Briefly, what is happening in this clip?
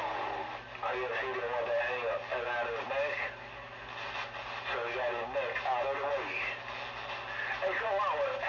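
Voices of other stations coming in over a CB radio receiver on skip, too garbled to make out, over a steady low hum.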